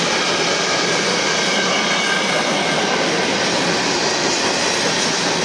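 Union Pacific manifest freight train's cars rolling past: a loud, steady rumble of steel wheels on rail.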